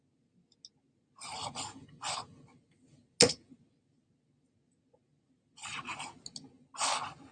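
Scattered rustling and scraping handling noises with one sharp click just under three and a half seconds in, as someone fumbles to go to the next page.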